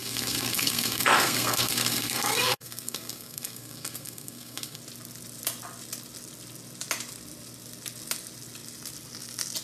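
Pancake batter being stirred in a mixing bowl for about three seconds, a busy clattering with many sharp clicks. After an abrupt cut, batter is poured into a hot oiled frying pan and sizzles quietly and steadily with occasional pops.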